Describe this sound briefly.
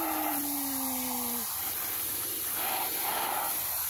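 Water jetting from a garden-hose spray nozzle onto muddy toy cars and splattering off them: a steady hiss with uneven spattering surges.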